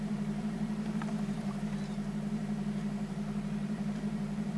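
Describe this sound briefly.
A car's engine idling steadily, heard from inside the cabin.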